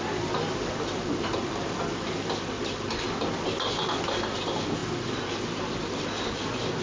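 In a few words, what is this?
wok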